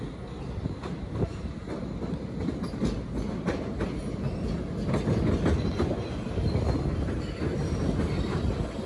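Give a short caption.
Kawasaki PA-5 PATH subway train pulling into a station platform: a steady rumble of wheels on rail, loudest as it passes close.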